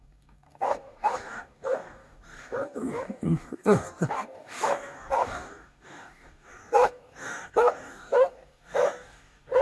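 A dog barking repeatedly, starting about half a second in: a quick flurry of barks mixed with falling yelps, then single barks about one a second.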